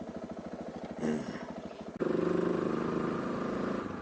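KTM 690 Enduro R single-cylinder engine idling with a quick, even beat. About two seconds in, it gives way abruptly to a louder, steady engine note from the bike under way.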